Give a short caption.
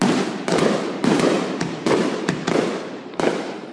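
Aerial firework shells bursting in a rapid barrage.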